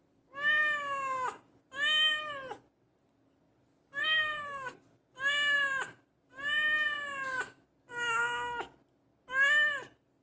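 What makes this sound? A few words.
cat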